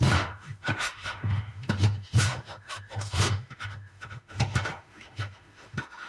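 Scouring sponge scrubbed back and forth over a wet metal mesh range hood grease filter, in quick, uneven strokes about two to three a second.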